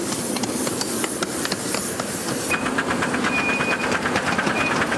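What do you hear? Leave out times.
Miniature live-steam locomotive running on its track.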